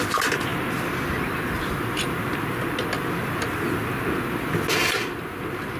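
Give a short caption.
Metal clicks and clacks of a rotisserie being fitted together, the steel spit rod and its forks knocking against the motor and the support bracket as they are slid into place. About four sharper knocks, spread out, with a few lighter ticks between them.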